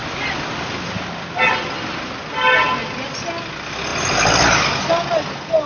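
Congested city street traffic: two short car horn toots about a second apart, then a vehicle passes close by, its noise swelling and fading.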